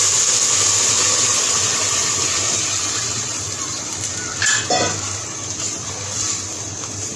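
Chicken stock poured into a hot pan of fried vegetables, hissing and sizzling, loudest at first and slowly dying down. About four and a half seconds in come two sharp knocks, then a spatula stirring the soup.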